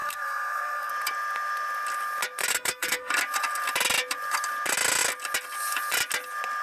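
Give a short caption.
Pneumatic air chisel hammering away rusted sheet metal on a truck's tail panel.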